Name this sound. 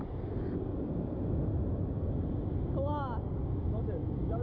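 voices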